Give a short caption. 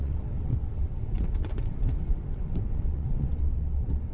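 Inside a Hyundai Venue driving on a wet road: steady low engine and tyre rumble.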